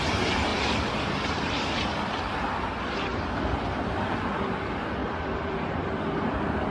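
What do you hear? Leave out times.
Four-engine Airbus A380 airliner's jet engines, a steady rushing noise as it passes low on approach and lands.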